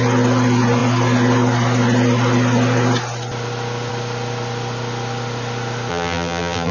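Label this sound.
lathe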